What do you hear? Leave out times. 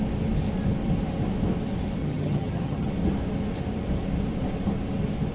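Interior running noise of a Tatra-Yug K1 low-floor tram under way: a steady low rumble from the wheels on the rails and the running gear, with a few faint clicks.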